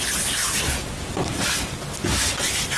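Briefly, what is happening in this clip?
Hands rounding pieces of yeast dough against a floured countertop.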